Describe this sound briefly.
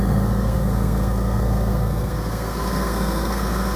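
Diesel engine of a 2012 Doosan 10/105 mobile air compressor running steadily.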